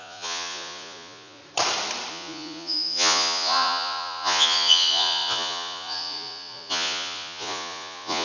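Badminton rally: rackets strike the shuttlecock in a string of sharp smacks, roughly one every second or so, each ringing on in the hall. Short high squeaks of shoes on the court come between the hits.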